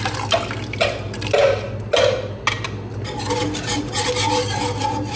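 Wire whisk stirring liquid in a metal pan, knocking against the pan's sides about every half second, then softer scraping and swishing. Liquid is still pouring into the pan at the very start.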